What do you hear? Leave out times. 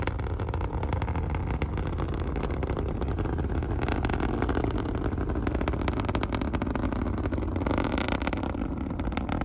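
Falcon 9 rocket's nine Merlin engines during ascent: a loud, steady low rumble with irregular crackling.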